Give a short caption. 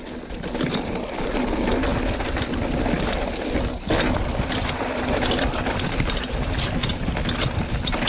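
Mountain bike ridden over rough dirt singletrack: steady wind noise on the microphone and tyre rumble, with frequent rattling knocks from the bike jolting over bumps.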